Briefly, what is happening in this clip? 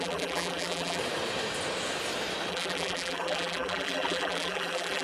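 Freight train cars rolling steadily past: the continuous noise of steel wheels on rail, with a thin high squeal from the wheels.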